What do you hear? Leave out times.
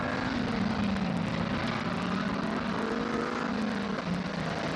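Several autocross race car engines running hard on a dirt track, overlapping, their pitch rising and falling as they rev and come off the throttle.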